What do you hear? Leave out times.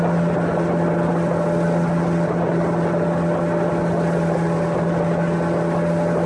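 Outboard motor of a small open boat running steadily under way, a constant-pitched drone that holds the same speed throughout.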